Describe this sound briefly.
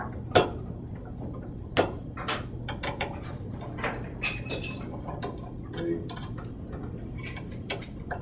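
Allen wrench and small screws clicking against the metal frame as the screws are loosened and taken out: irregular light metallic clicks and ticks, some louder than others.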